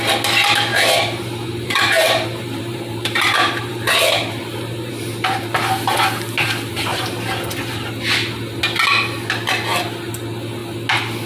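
A spoon scraping thick condensed soup out of a metal can and stirring it into a saucepan, with irregular knocks and clinks of the spoon against the can rim and the pan. A steady low hum runs underneath.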